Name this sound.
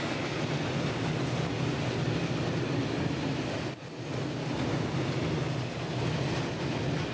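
freight train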